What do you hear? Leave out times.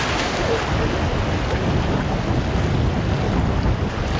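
Wind rushing on the microphone over breaking waves and wake wash, with the skiff's single Suzuki 115 hp outboard running underneath at a steady level.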